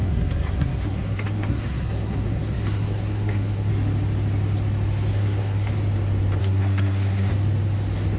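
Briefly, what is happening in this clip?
A fishing boat's engine running steadily at cruising speed, a deep hum, with the hull and spray sloshing through choppy water and wind buffeting the microphone.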